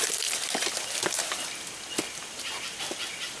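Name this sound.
footsteps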